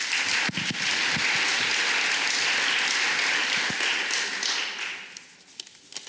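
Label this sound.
applause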